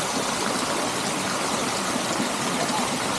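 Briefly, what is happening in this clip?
Fountain water splashing steadily into a pool.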